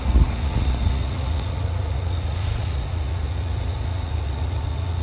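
Steady low machine hum with a faint constant higher whine, and a couple of soft low thumps about half a second in.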